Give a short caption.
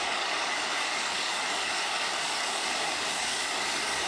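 Lockheed C-130H-30 Hercules's four Allison T56 turboprop engines running loud and steady as the aircraft taxis on the runway toward takeoff.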